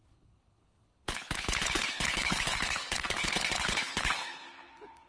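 Freedom Ordnance FX-9 9mm carbine fired rapid semi-automatic, a fast string of shots starting about a second in and lasting about three seconds, the echo dying away after the last shot. A single click comes near the end.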